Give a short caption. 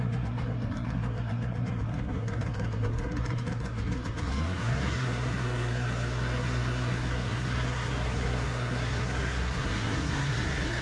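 1979 Scorpion Whip snowmobile's Cuyuna 440 two-stroke engine running at a steady idle.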